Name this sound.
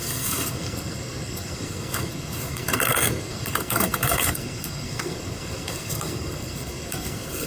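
scraping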